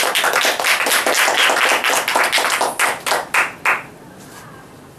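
Audience applause, many hands clapping, that thins to a few last separate claps and dies out about four seconds in.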